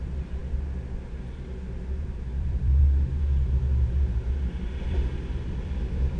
some metallic tube (a gas torch) and how the city sounds in it...deep resonances of traffic